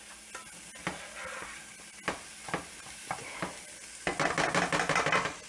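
Silicone spatula stirring diced onion and poblano pepper in a skillet, with scattered taps and scrapes against the pan over a faint sizzle. Past the middle comes a rapid burst of clicks lasting about a second, louder than the stirring.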